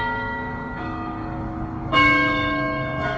Recorded on a H4N Pro Zoom Recorder, sitting on a bench at the Mills College Bell Tower (AKA El Campanil). This recording begins one minute before the bells rang at 6:30pm. In this recording, you can hear the sounds of cars driving by the tower, and a faint sound of crickets in the background.